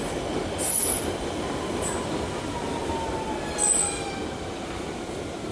Leytonstone Underground Station, London. - Leytonstone Underground Station Platform.
Leytonstone underground station platform. Trains coming and going, station announcements, a regular bleep from the PA system and passing passengers.
London, UK